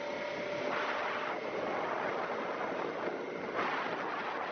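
Tiller outboard motor driving a small aluminium duck boat at speed, with a steady whine for about the first second, then wind buffeting the microphone over the motor and water noise.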